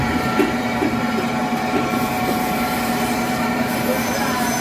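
Electric band saw running steadily, a constant machine hum with several fixed pitches.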